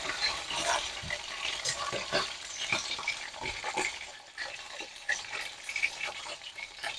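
Whitebait frying in oil in a wok, a faint crackling sizzle, with a metal slotted spatula scraping and tapping the pan as the fish are turned to keep them from sticking.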